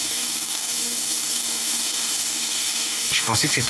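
Dental drill handpiece running at a steady speed with an even whine as it grinds matrix away from a fossil. A man starts speaking near the end.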